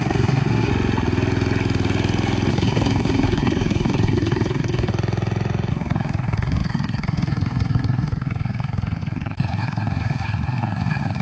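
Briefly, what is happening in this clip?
Walk-behind tractor's small engine running steadily under load as it pulls a hiller plough through the soil, cutting furrows.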